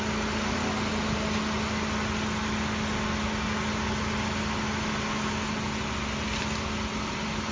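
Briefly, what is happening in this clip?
Car engine idling close by: a steady hum with one constant low tone, and a few faint clicks late on.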